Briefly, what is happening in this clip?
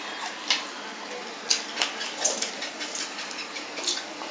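Eating sounds close to the microphone: chewing and mouth smacks as a fried hilsa with rice is eaten by hand from a steel plate, with sharp clicks and taps scattered throughout over a steady background hiss.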